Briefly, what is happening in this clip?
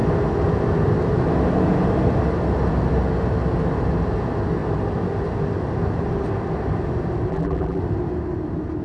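Car heard from inside the cabin.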